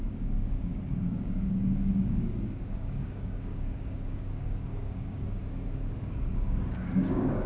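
A low, steady background rumble with a faint hum, swelling slightly about one and a half seconds in.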